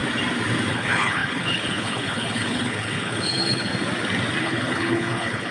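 Steady din of a jammed street's traffic, heard from above: the engines of many auto-rickshaws, motorbikes and cars idling and creeping along.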